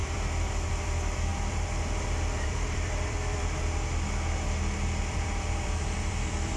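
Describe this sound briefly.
Mobile crane's engine running steadily while it holds and shifts a concrete bridge girder: a constant low drone with faint steady higher tones over it.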